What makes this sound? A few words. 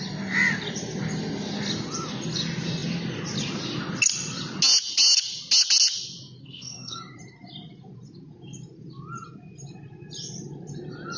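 black francolin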